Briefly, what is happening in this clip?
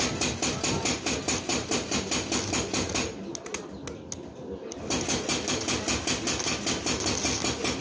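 Stick (arc) welding on a steel hammer head: the electrode arcing with a fast, even crackle.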